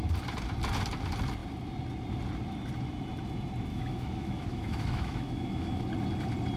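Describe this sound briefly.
Boeing 747-400 cabin sound: the Rolls-Royce RB211 jet engines give a steady hum with a whine on top.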